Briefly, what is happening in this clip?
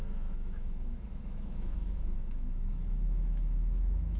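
Heavy truck noise heard from inside a truck cab.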